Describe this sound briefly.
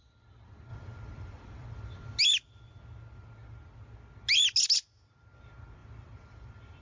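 Small parrot squawking.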